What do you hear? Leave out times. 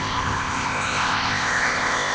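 Diesel locomotive engine idling, a steady low drone, with a steady hiss above it.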